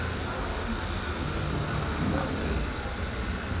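Tattoo machine running with a steady low hum, its needle out and moving.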